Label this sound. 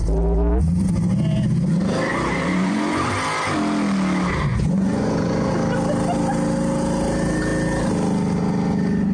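car engine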